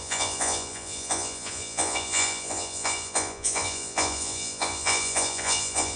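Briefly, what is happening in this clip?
Perforated metal spoon stirring and scraping black peppercorns and fenugreek seeds around a hammered metal kadai as they dry-roast: a quick, uneven run of metal-on-metal clinks and scrapes, with the peppercorns rattling against the pan and a faint ringing from the pan.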